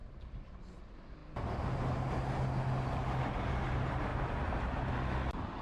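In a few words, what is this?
vehicle engine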